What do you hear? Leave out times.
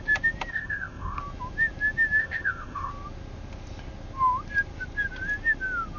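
A person whistling a wandering tune, short clear notes and slides, with a few faint clicks among them from a screwdriver driving screws into a laptop's plastic bottom panel.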